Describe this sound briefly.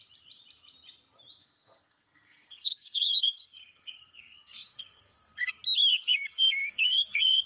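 Caged Oriental magpie-robin (kacer) singing.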